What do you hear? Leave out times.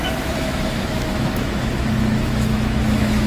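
ADL Enviro 400 double-decker bus engine running, a steady low hum.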